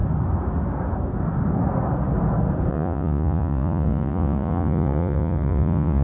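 Jet airliner climbing out after takeoff, its engines a steady deep rumble. Faint short chirps repeat high above it, a little under once a second.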